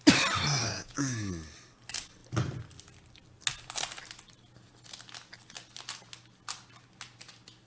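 Trading card pack's shiny wrapper being torn open and handled, giving faint scattered crinkles and crackles. Near the start, a short low vocal noise from a person, falling in pitch, is the loudest sound.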